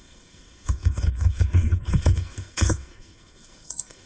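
Typing on a computer keyboard: a quick run of keystrokes lasting about two seconds, starting about a second in, with one sharper key press near the end.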